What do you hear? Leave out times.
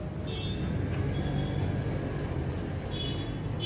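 Steady street traffic rumble, with several brief high-pitched tones cutting in and out over it.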